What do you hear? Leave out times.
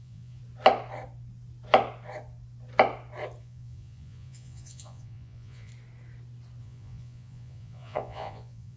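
Kitchen knife slicing strawberries on a wooden cutting board.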